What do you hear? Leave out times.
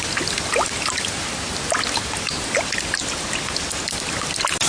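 Hands washing eggs in shallow stream water: a string of small splashes, drips and plops.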